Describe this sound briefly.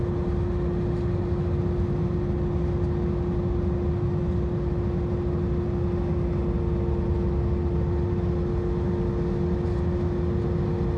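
Steady in-flight cabin noise of an Airbus A320 airliner: engine and airflow drone with a low rumble under a steady humming tone, unchanging throughout.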